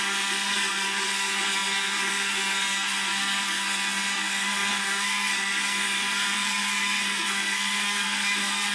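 Moulinex countertop blender running steadily at one speed, its motor giving an even hum with a high whine above it, mixing a liquid batter of eggs, oil and sugar.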